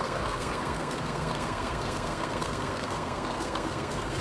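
Chicken, peppers and onions bubbling and sizzling in their own juices in an enamelled cast-iron pot on a gas burner: a steady crackle with scattered small pops.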